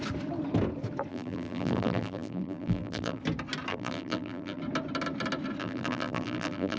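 Big spinning reel working against a hooked fish: line hisses off the drag briefly at the start, then a dense rapid ticking runs through the second half as the rod is pumped and the reel wound, over a steady low hum.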